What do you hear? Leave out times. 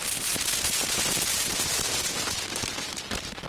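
Wind rushing over a helmet-mounted camera's microphone on a moving motorcycle, with road and engine noise underneath.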